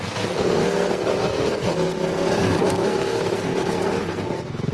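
Motorcycle engine running under way on the road, its pitch stepping up and down as it changes speed, then dropping to a slower, pulsing beat near the end.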